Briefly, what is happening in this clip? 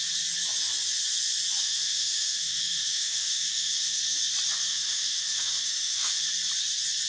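Steady chorus of insects, high-pitched and unbroken throughout.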